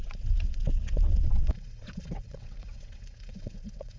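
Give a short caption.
Water rushing and sloshing against an underwater camera as a freediver swims and comes up to the surface: a loud low rumble with scattered knocks.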